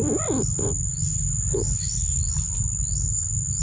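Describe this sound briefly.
Forest ambience: a steady high-pitched insect drone with repeated short falling chirps, over a constant low rumble.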